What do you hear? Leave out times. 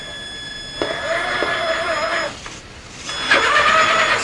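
Traxxas Summit RC truck's electric motor whining in short bursts as it crawls over a pile of split firewood, with sharp knocks and clatter of its tyres and chassis striking the logs.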